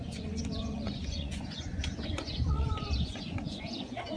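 Small birds chirping in many quick, short notes, over a low rumble. About three seconds in there is a brief pitched call lower down.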